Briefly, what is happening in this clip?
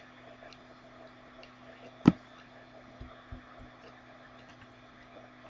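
A steady hum made of several constant tones.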